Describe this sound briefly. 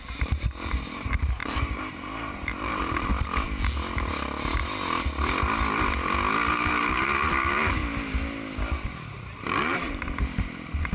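On-board sound of a Yamaha YZ450F motocross bike's four-stroke single-cylinder engine revving up and down as the rider works the throttle and gears.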